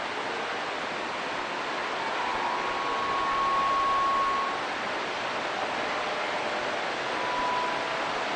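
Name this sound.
noise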